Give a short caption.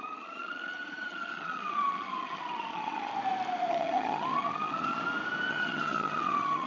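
Fire truck siren wailing as the truck moves off.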